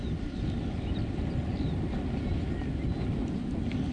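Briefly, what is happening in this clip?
Strong gusty wind buffeting the microphone, a heavy uneven low rumble, with the faint steady whine of a distant airliner's engines on final approach beneath it.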